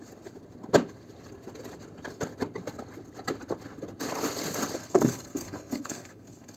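A cardboard product box being opened by hand: two sharp snaps as the end flap is pulled free, at the start and about half a second in, then scattered small ticks and a stretch of scraping and rustling as the contents slide out, with plastic wrap crinkling and a knock.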